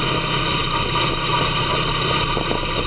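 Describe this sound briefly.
Dirt-track race car's engine heard from inside its cockpit, running steadily at track speed.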